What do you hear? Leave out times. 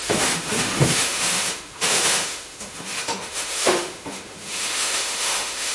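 Cardboard box and plastic packaging rustling and scraping while food processor parts are lifted out, with light clatter and knocks of hard plastic parts.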